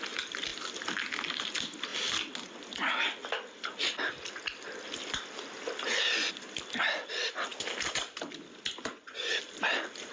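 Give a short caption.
Close-miked eating sounds of a man eating mutton curry with his hands: irregular chewing, lip-smacking and wet mouth noises as he bites into a mutton leg piece.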